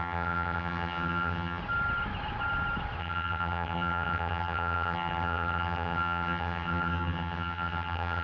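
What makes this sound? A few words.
backup alarm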